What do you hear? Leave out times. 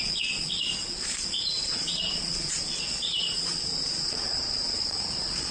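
A steady, high-pitched drone of insects, with short bird chirps in quick runs of three or four that recur several times.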